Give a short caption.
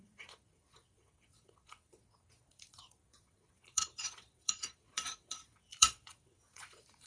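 A person eating: chewing with many small wet mouth clicks.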